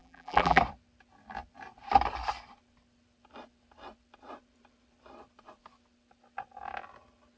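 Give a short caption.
White pencil scratching marks onto a formed Kydex holster shell for its retention holes, in short strokes and taps.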